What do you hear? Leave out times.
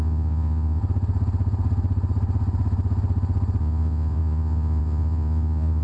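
Side-by-side UTV engine idling steadily, heard from inside the cab as an even, unchanging low drone.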